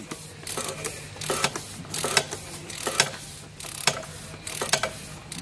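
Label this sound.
ratchet wrench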